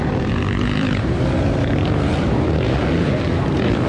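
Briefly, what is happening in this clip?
Racing dirt bike's engine heard up close from the bike itself, revving hard and rising and falling in pitch as the rider works the throttle and gears, with other bikes running nearby.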